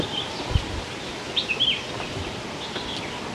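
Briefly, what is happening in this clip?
Birds chirping over outdoor ambience.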